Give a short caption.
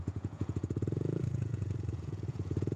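Yamaha LC135's single-cylinder four-stroke engine running through an open Akrapovic slip-on exhaust. It idles with a rapid, even beat and is blipped a few times.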